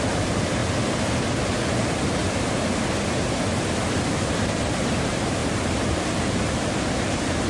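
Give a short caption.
Chitrakote Falls on the Indravati River, a wide waterfall running brown and in heavy flow, giving a steady deep rush of falling water.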